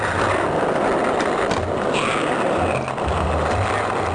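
Skateboard wheels rolling on rough asphalt, a steady loud rumble, with one sharp knock a little under two seconds in.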